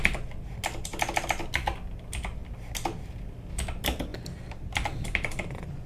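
Typing on a computer keyboard: irregular keystrokes in short runs with pauses between them, thinning out near the end.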